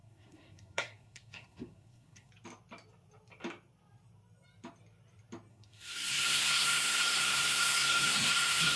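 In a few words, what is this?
drill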